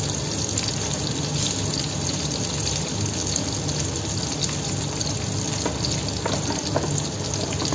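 Eggplant slices frying in a shallow layer of oil in a steel pan: a steady sizzle with a few sharp pops in the second half. A low steady hum runs underneath.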